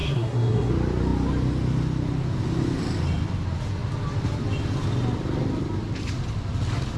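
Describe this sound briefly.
Busy street ambience: a steady low rumble of traffic from running and passing vehicles, with passers-by talking.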